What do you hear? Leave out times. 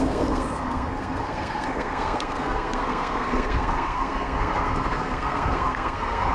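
Riding noise from a Haibike electric mountain bike on Wolfpack Enduro tyres.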